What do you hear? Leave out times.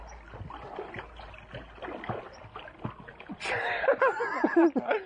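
Lake water splashing and lapping around swimmers.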